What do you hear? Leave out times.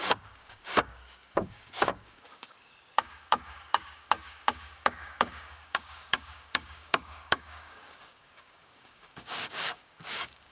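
Wooden boards knocking against a wooden frame as they are handled and laid in place.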